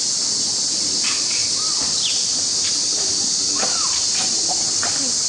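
Steady, high-pitched drone of insects, the loudest sound throughout, with scattered short chirps and squeaks over it and one brief rising-and-falling call about three and a half seconds in.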